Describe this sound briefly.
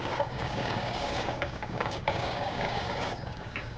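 Small motor of a Petlinks automated feather chaser cat toy whirring steadily under its fabric cover as it sweeps the feather wand around, with a few light clicks.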